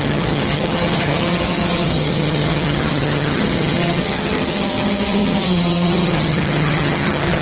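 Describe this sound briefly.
Armattan FPV quadcopter's brushless motors and propellers, heard from the onboard camera.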